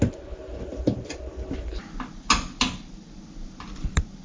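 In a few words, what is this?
computer case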